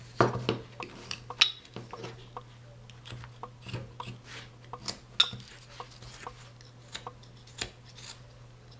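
Carving knife slicing into a small wooden figure: a series of short, irregular scraping cuts as chips come off the wood.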